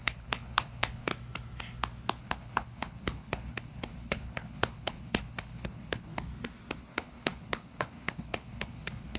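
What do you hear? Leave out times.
A hand patting a cat's rump over and over.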